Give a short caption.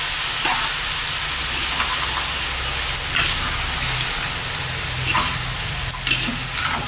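Bitter melon and anchovies sizzling as they are stir-fried in a metal wok.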